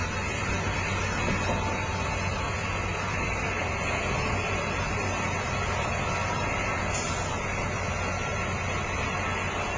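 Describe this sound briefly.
Steady road noise inside a car cruising at highway speed: tyre and wind noise over a low engine hum.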